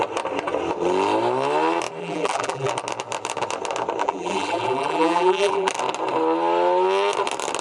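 Tuned Alfa Romeo Giulia's four-cylinder engine free-revved three times while parked. Each rev rises and then drops off into a burst of exhaust pops and crackles from the tune.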